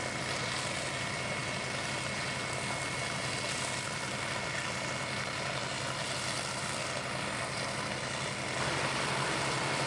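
Heavy diesel engines of fire trucks running steadily, with a thin steady high whine over them that stops near the end. The sound changes about eight and a half seconds in.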